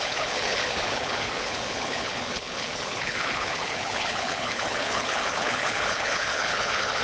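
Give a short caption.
Wheat-flour batter pakoras deep-frying in hot oil, a steady loud sizzle.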